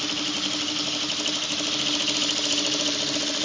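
Industrial lockstitch sewing machine running steadily, a constant hum with a fast even rattle.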